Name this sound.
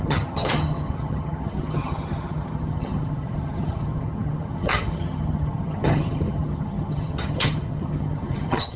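golf driver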